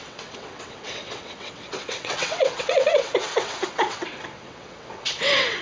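Light clicks and taps of a small bead and a parrot's claws and beak on a wooden floor. About halfway through comes a quick run of short vocal sounds, each rising and falling in pitch, and near the end one longer falling vocal sound.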